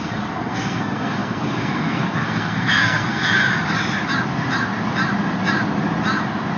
Soundscapes > Nature
Gentle Ambient Rooftop Crows
Crows gentle ambience. Wings flapping, fly-bys, distant crows, urban environment.
City, Cars, Peaceful, Ambience, Day, Road, Park, Urban, Field-recording, Birds, Crow, Nature